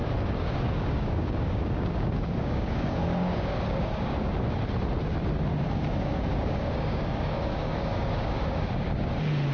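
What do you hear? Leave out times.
Mason all-wheel-drive trophy truck's 1000-plus-horsepower engine running hard at speed, heard from the cockpit under heavy road and wind noise.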